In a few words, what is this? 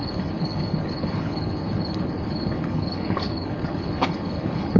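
cricket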